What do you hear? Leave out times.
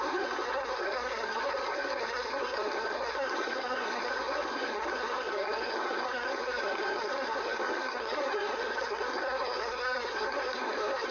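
Film projector running with a steady mechanical whir that never changes in level or pitch. It is the sound of the machine playing the silent 8mm home movie while it was being transferred.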